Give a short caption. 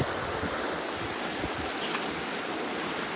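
Steady rush of a fast, rocky mountain creek pouring over and around boulders.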